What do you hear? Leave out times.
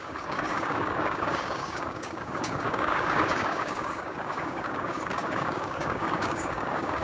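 Chesapeake & Ohio #1309, an articulated 2-6-6-2 Mallet steam locomotive, working hard under heavy smoke, heard from a car behind it: a steady mix of exhaust, wheel and rail noise.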